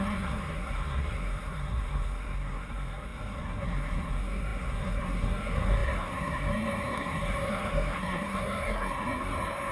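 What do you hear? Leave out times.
BMW 328i's straight-six engine under load on a winding hill climb, its pitch rising and falling repeatedly as it accelerates and eases off between bends.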